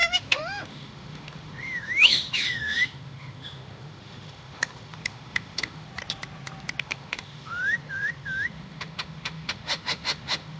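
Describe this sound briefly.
Pet Alexandrine and ringneck parakeets giving short whistled chirps and squawky calls in several bursts, with rapid sharp clicks in between.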